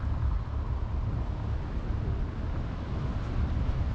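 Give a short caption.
Wind buffeting the microphone outdoors: a steady, loud, low rumble with a fainter hiss above it.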